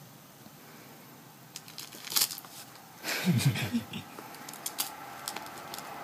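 A cat wrestling a plush toy on carpet: rustling and crinkling as it grabs, bites and kicks the toy, with scattered light clicks and a louder scuffle about three seconds in.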